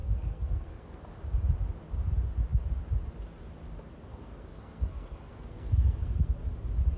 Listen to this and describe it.
Soundscapes > Nature
This was recorded in Cornwall on an iPhone 14, Birds, wind and forest atmosphere.